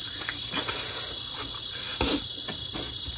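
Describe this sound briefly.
Steady high-pitched chorus of night insects, likely crickets, chirring without pause, with a few short smacks and clicks from eating by hand.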